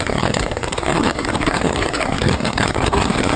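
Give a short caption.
Steady wind rush and road noise on a helmet-mounted camera's microphone while riding a BMW R1200RT motorcycle.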